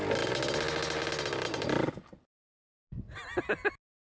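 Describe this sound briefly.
Small two-stroke dirt bike engine running and revving, its pitch rising and falling.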